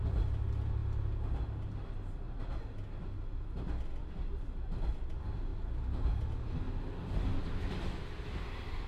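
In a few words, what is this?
diesel railcar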